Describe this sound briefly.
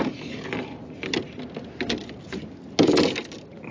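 Knocks and clatter of fishing rods and gear being handled on a boat deck. A string of sharp knocks.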